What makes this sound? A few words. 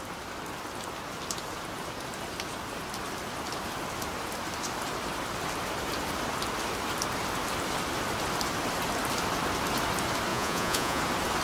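rain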